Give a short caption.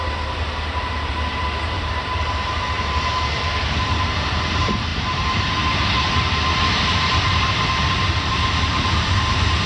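Boeing 777-200ER's two jet engines at takeoff power during the takeoff roll: a steady whine over a deep rumble that grows louder as the airliner passes.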